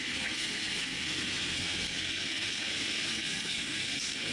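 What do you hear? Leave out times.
Construction machinery at work: the diesel engine of a JCB backhoe loader running as it swings and digs with its bucket, with other site machines running behind it, a steady noisy din.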